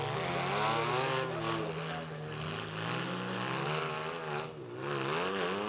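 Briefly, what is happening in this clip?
Engines of several demolition derby cars revving up and down again and again.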